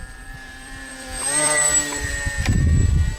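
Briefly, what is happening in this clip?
RC flying wing's motor and propeller buzzing in flight, its pitch drifting as it flies.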